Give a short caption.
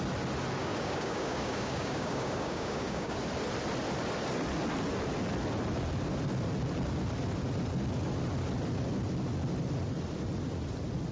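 Floodwater rushing, a loud steady noise throughout. Over it a steam locomotive whistle sounds long held chords.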